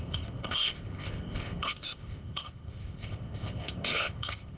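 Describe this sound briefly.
Metal spoon stirring sliced lemongrass coated in sauce in a ceramic pot, clinking and scraping against the pot's side and bottom in irregular strokes.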